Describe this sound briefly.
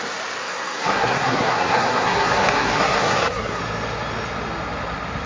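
Diesel engine of a fire-rescue truck pulling out and driving away.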